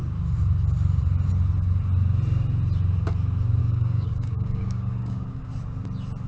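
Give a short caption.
Coloured pencil scratching over paper in shading strokes.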